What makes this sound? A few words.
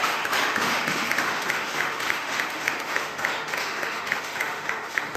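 applause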